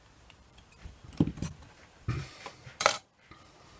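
Small metallic clicks and knocks of the brass parts of an antique torsion clock's movement being handled and fitted together: a few light taps about one and a half seconds in, a knock a little later, and a sharper click about three seconds in.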